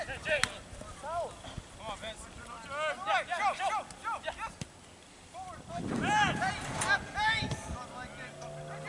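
Distant shouting voices of players and people at the sideline calling out across the soccer field, with no clear words; the calls are loudest and most frequent in the second half.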